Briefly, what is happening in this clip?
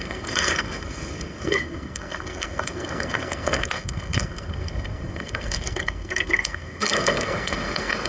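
Small wood fire under a cast iron cooking pot, crackling with scattered sharp pops and a few louder snaps.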